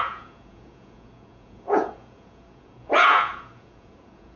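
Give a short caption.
Puppies barking in short high yaps, from several recordings joined one after another.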